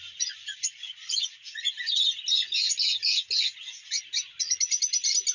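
A large flock of lovebirds, many of them lutino, chattering in many overlapping high-pitched chirps, with quicker runs of chirps near the end.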